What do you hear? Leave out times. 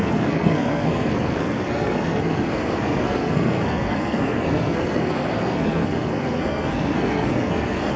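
French fry production line machinery running: a steady, dense rushing noise with a faint low hum underneath.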